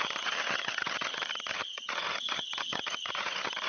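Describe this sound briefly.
Fireworks going off: a dense, irregular crackle of many small pops over a steady hiss.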